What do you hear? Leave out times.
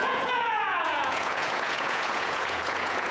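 Small audience applauding a successful taekwondo board break, opened by a brief shout that falls in pitch.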